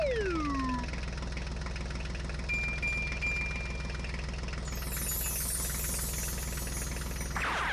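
Steady low engine drone like an idling tractor diesel, with a knocking beat. A whistle-like tone rises and falls right at the start, and a falling swoosh comes near the end.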